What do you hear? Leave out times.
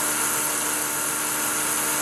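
Vertical milling machine running with a small end mill climb-milling the front edge of a narrow slot in a metal spindle: a steady machine hum with several steady tones.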